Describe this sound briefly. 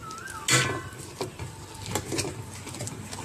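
A metal utensil clinking and scraping against a metal plate while mashing soft roasted eggplant, with about seven sharp clinks at uneven intervals.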